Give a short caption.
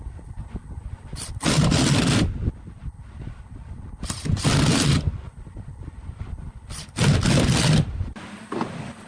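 Cordless drill-driver driving wood screws through a metal flange into a wooden blank.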